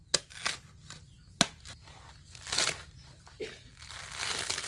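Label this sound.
coconut husk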